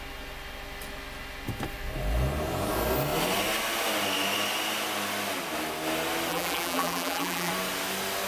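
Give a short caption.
Hyundai car engine revving hard under load on a chassis dyno during a power pull.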